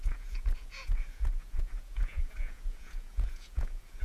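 Irregular dull thumps and knocks, about two or three a second, from a body-worn action camera being jostled as it moves.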